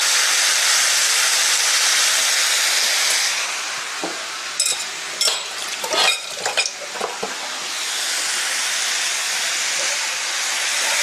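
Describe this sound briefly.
Chunks of beef with red and green peppers and fresh tomato sizzling steadily as they fry in a pan for a stew, cooking slowly.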